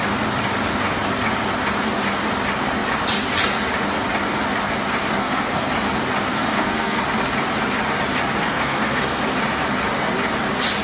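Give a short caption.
Fully automatic dry dhoop batti making machine running steadily, its motor and drive making a dense mechanical noise as it extrudes sticks onto the conveyor.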